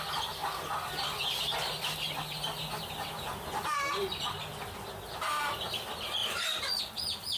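Ten-day-old free-range chicks peeping continuously in a brooder box while being caught by hand, with a few louder, falling cheeps standing out about halfway through and near the end.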